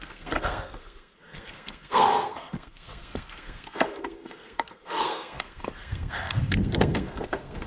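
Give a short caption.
Mountain bike being handled and rolled slowly over dirt and roots: scattered ticks, rattles and knocks from the bike.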